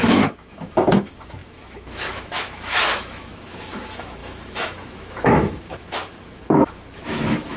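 Wooden table parts being handled and set down: a series of short wooden knocks and thumps with a brief rubbing scrape around the middle, the loudest knocks coming a second or two before the end as the plywood top goes onto the frame.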